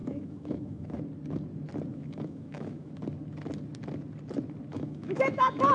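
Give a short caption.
A shouted parade-ground drill command.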